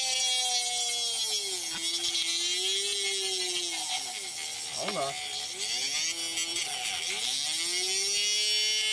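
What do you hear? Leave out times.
Rodin coil sphere-spinner pulse motor whining as the metal ball spins in its copper ring: a high whine whose pitch climbs and falls again several times as the ball speeds up and slows, with a steady hiss over it.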